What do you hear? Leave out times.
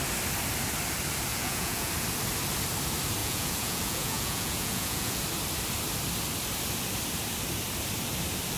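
Waterfall pouring over a stone weir into a pool, a steady, dense rush of falling and churning water.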